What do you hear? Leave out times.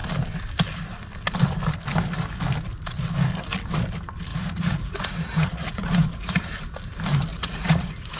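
Hand squashing pomegranate seeds against a metal strainer in an aluminium bowl to press out the juice: wet squelching and rubbing of the pulp, with repeated low thumps from the pressing and many small clicks of seeds on the metal.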